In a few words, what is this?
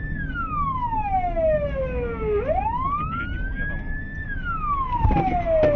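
siren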